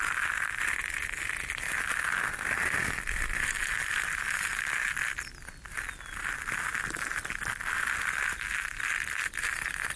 Mas-d'Orcières, France - Granite gravels
The Lozere mounts. This desertic area is made of granite stones. It's completely different from surroundings. Here, I'm playing with the gravels. It screechs a lot and you won't find this kind of sounds in the other Cevennes mountains.
April 2016